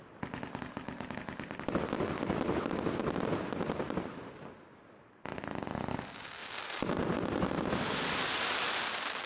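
Maxsem MC301 fireworks cake (30 mm calibre, 300 shots) firing its last shots: rapid volleys of sharp pops and bursts. About five and a half seconds in comes a sudden short rush of sparks from the base, then one more quick volley, then a steady hiss that fades out near the end.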